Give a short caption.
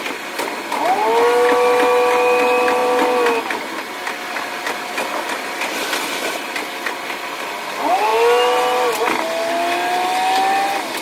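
KiHa 185 series diesel railcar's engine and drive, sped up sixfold so they sound high-pitched.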